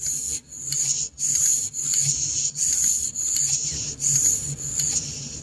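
Breath blown and sucked through a rubber hose into a furnace air pressure switch: about eight breathy puffs in quick succession, each carrying a high steady whistle of air through the switch's narrow port, working the diaphragm by mouth.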